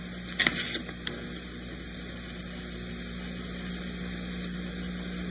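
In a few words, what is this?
hum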